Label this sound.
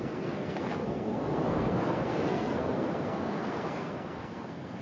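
ambient noise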